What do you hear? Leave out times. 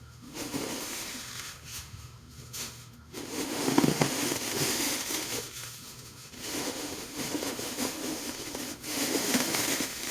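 Plastic and tissue-paper packaging crinkling and rustling in irregular bursts as it is peeled off a handbag's handles and pulled out from inside the bag.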